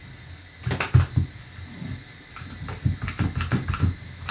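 A one-handed bar clamp is worked while a length of wood is shifted against the workbench: a run of irregular clicks and knocks from about a second in, some with low thuds.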